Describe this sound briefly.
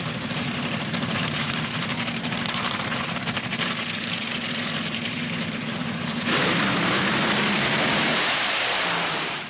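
Race-truck engine running loud and steady.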